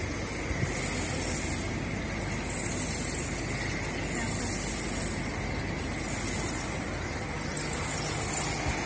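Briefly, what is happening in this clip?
Continuous biochar carbonization machine running in the plant.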